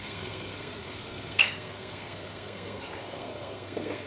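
Sliced onion, spring onion and green chillies sizzling in hot oil in a steel pot: a steady frying hiss, with a single sharp click about one and a half seconds in.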